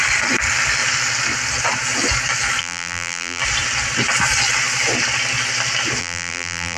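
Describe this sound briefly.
Chopped aromatics sizzling in hot oil in a wok as they are sautéed, with a spatula scraping and tapping the pan now and then.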